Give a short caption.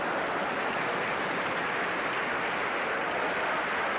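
Large audience applauding steadily after a comedy punchline.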